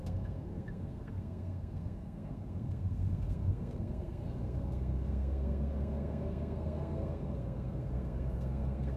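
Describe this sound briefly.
Car driving on a city street, heard from inside the cabin: a steady low rumble of engine and road noise that swells a little now and then.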